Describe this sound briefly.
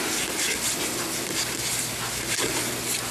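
Magic: The Gathering cards being leafed through by hand, each card slid off the stack onto another: an irregular run of short, dry card-stock sliding and flicking sounds, with a low steady hum underneath.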